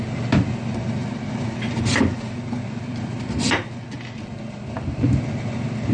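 Kitchen knife cutting through sweet potato and knocking on a wooden cutting board: three sharp knocks about a second and a half apart, over a steady low hum.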